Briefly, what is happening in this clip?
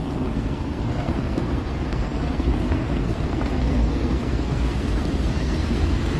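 Steady low rumble of city street traffic.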